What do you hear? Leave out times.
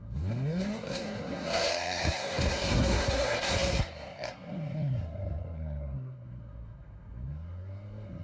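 BMW E92 M3's 4.0-litre V8 through an Armytrix valvetronic exhaust, revved hard with no load: a string of quick, sharp blips that fall straight back to idle.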